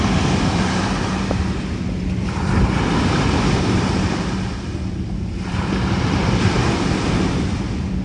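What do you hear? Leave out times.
Small sea waves breaking and washing up a sandy beach.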